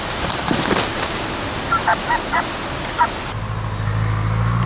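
A hen clucking: a few sharp rustles and a rasp, then four or five short clucks. A steady low hum comes in after the clucks.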